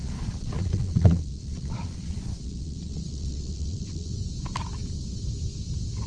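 Wind rumbling on the microphone, with one dull thump about half a second in and a few light clicks from handling.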